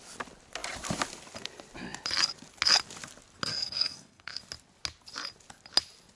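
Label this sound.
rock hammer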